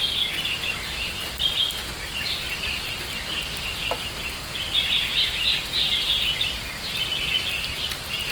成功橋, 埔里鎮成功里, Puli Township - Under the banyan tree
Under the banyan tree, Birds call, Rain drops, Traffic Sound